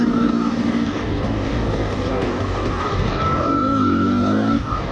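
Dirt bike engine running while riding, with a siren wailing over it: one high tone that falls about a second in, climbs again near the middle and slowly falls toward the end. The engine's note bends once, as the throttle changes, shortly after the middle.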